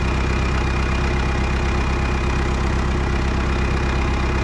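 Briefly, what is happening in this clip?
Tractor engine running steadily under load, driving a Hakkipilke 1x37 firewood processor.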